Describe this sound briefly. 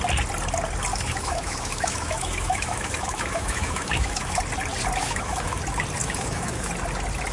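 Small tiered garden waterfall trickling and splashing steadily into a koi pond.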